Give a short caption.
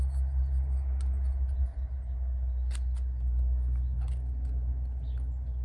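A steady low rumble, with scattered faint clicks and ticks as a piston ring is spread by hand and worked into its groove on a 250cc ATV piston.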